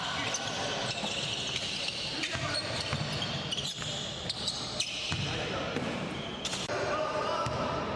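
Live game sound in an echoing gym: a basketball being dribbled on a hardwood court, with repeated short knocks, under the shouts and chatter of players and onlookers.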